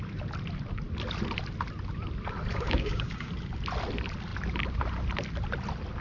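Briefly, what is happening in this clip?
Kayak paddle blades dipping and splashing in the water, with irregular drips and water lapping against the plastic hull, over a steady low rumble.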